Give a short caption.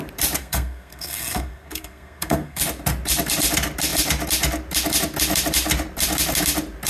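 Royal Portable Model A manual typewriter being typed on: three long runs of rapid key strikes, the typebars clacking against the platen, with short pauses between them where a new line is started. A few scattered clicks come first as the paper is fed in.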